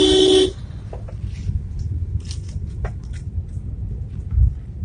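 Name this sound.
car horn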